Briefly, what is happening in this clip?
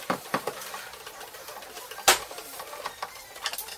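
Scattered light clicks and ticks of a screwdriver turning screws and hands handling the plastic back cover plate of a Eumig R2000 film projector as it is screwed back on.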